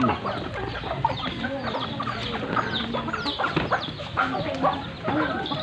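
Chickens clucking, with many short, overlapping calls throughout.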